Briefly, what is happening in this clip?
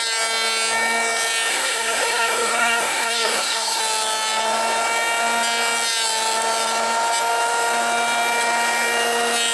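Electric hand planer running continuously with a high motor whine as it cuts a wide board.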